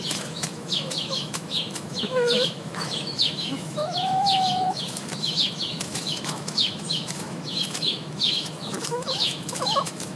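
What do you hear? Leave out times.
Backyard hens pecking at spinach leaves on straw bedding: a steady run of sharp beak-peck clicks and rustling, with a few soft, brief clucks.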